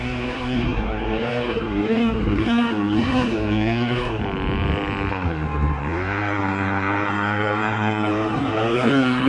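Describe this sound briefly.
Nitro (glow-fuel) model aircraft engine on a Seagull Boomerang V2 trainer running as the plane taxis, its pitch wavering up and down.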